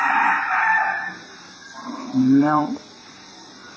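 A rooster crows once, a raspy call lasting about a second and a half, followed by a man saying a single word.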